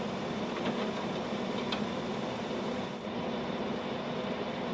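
Portable air conditioner running: a steady hum and whir, with two light clicks about one and two seconds in.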